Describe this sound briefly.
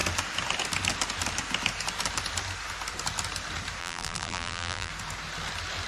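HO-scale model train wheels clattering in quick, dense clicks over the rail joints of a truss bridge as a freight train of container wagons runs across. An E5 Shinkansen model follows.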